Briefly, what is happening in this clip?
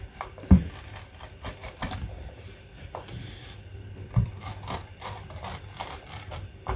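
Dotted-adhesive tape runner pulled in short strokes along a thin cardstock die-cut, giving faint, irregular scrapes and clicks.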